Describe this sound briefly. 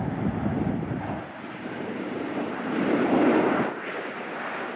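Boeing 737 jet landing: a steady engine rush that grows louder as it comes in and touches down.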